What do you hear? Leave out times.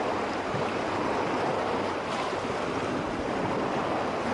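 Small waves washing in over pebbles and rocks at the water's edge, a steady rush of moving shallow water around wading feet.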